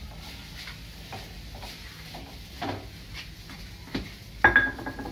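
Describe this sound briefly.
A spatula scraping and knocking irregularly against a wok as fried rice is stir-fried, with a sizzle underneath.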